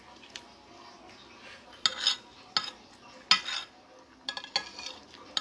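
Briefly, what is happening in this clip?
Metal spoon and fork scraping and clinking against a plate while scooping up rice, in irregular sharp clinks and scrapes.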